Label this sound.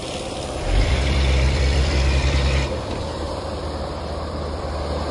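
dump truck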